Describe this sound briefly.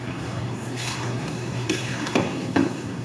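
A perforated metal spatula scraping and clinking against a metal kadhai as chicken pieces are stirred through a thick masala.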